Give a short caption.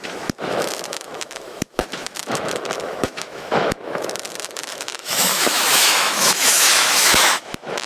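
Fireworks going off: sharp pops and bangs all through.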